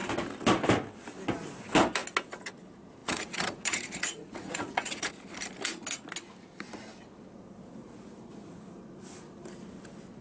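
Hard plastic carrying case of a FEIN ABS18 cordless drill being handled and opened: a string of clicks, knocks and rattles of plastic and metal latches, quieter for a few seconds past the middle, with more knocks near the end.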